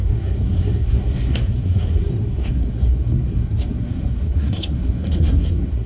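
A person chewing a mouthful of chow mein and chicken teriyaki, with a few small clicks and a soft knock about five and a half seconds in, over a steady low rumble.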